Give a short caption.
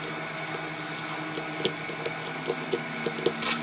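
Small hand tools clicking and scraping against a phone in irregular clusters, over a steady electrical hum.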